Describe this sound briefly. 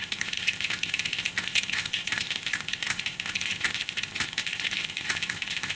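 Fast, continuous typing on a 60% mechanical keyboard with Cherry switches in an aluminum case: a dense, even stream of crisp, clean keystrokes.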